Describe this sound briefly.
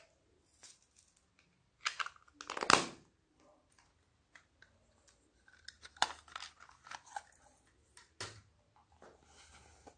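A series of short crinkly tearing and crunching noises as hands peel open and handle small plastic slime containers, about a dozen separate bursts.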